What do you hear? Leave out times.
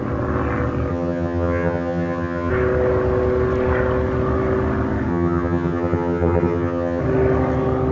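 Propeller and Continental O-470 six-cylinder piston engine of a Cessna L-19 Bird Dog running, a steady droning note with a clear pitch.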